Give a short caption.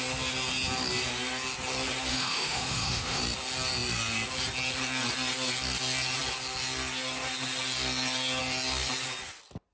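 Angle grinder with a wood-carving cutter on an extension shaft, running and grinding a round hollow into a wooden board.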